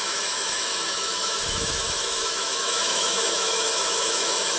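Water rushing through the feed valve and pipe into a drained steam boiler as the valve is eased open: a steady hiss that grows a little louder about three seconds in. A brief low thump sounds about two seconds in.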